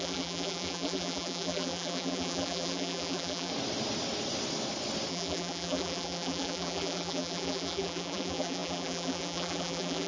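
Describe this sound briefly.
Steady jet turbine whine from a parked Boeing 737 MAX 8, an even rushing hiss with a high whine on top and no change in pitch.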